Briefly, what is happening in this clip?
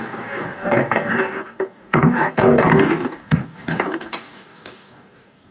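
Instant Vortex air fryer's basket drawer being pulled open and handled.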